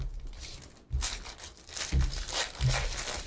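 Foil wrapper of a Panini Phoenix Football hobby pack being torn open and crinkled by hand, in several rough stretches that are loudest in the second half.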